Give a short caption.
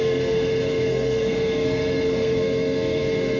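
Boeing 717's rear-mounted Rolls-Royce BR715 turbofan at takeoff thrust during the takeoff roll, heard inside the cabin right beside the engine: a loud, steady drone with a strong held tone and several higher ones over a rushing noise.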